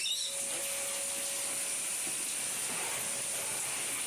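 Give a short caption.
Drum-type canister vacuum cleaner running, a steady rushing noise with a steady whine, as its floor nozzle is pushed over a tiled floor and a rug.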